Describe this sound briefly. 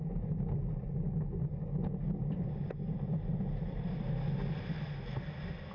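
2011 Subaru WRX's turbocharged flat-four engine driven hard on a dirt rally course, its note rising and falling, with a steady rush of tyres and road noise underneath.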